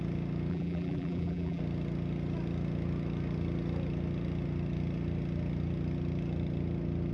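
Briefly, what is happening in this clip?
Pindad hydraulic excavator's diesel engine running steadily, with a fast low pulsing beneath.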